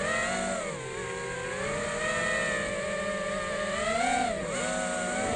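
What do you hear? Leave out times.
Brushless motors and propellers of an FPV quadcopter with Emax 2205 motors whining, the pitch rising and falling again and again with the throttle.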